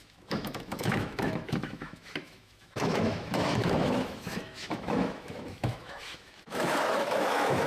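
Knocks and clunks of metal and plastic, then two long stretches of scraping and rattling, as the stock transmission cooler is unbolted, worked free from behind the bumper and set down into a plastic drain pan.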